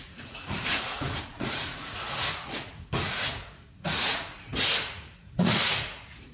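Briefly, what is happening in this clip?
A drywall finishing tool on a long extension handle being pushed along a wall-to-ceiling corner joint.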